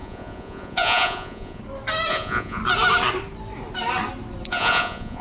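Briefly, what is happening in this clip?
A flock of flamingos honking.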